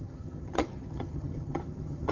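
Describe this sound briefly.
Cordless drill-driver whirring in short runs on a plastic waterproof junction box.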